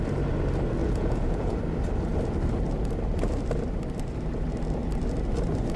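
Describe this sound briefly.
Four-wheel drive heard from inside the cab while driving over a dry lake bed and dirt track: a steady engine and tyre rumble, with a few light knocks and rattles from the rough surface.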